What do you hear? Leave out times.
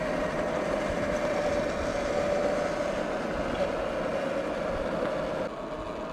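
Sur Ron X electric dirt bike riding along a gravel road: a steady electric drivetrain whine over heavy wind rush on the microphone.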